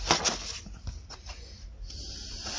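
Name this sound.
paper rustling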